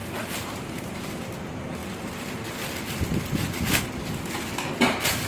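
Thin plastic mailer bag crinkling and rustling as it is slit open with a utility knife and pulled about by hand, with a few short sharp crackles about five seconds in and just before the end, over steady background noise.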